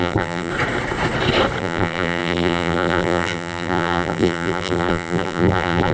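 Steady background noise on a fishing boat's deck, broken by a handful of short, sharp knocks as a freshly caught fish is handled and put into a bag-lined plastic cooler.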